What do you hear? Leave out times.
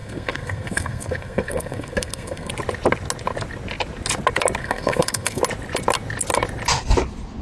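Handling noise from gluing a table tennis rubber sheet.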